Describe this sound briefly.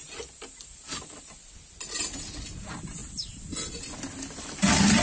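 Quarry stone work.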